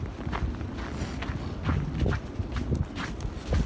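Footsteps on a snow-covered sidewalk as a person walks a husky on a leash, about two or three irregular steps a second.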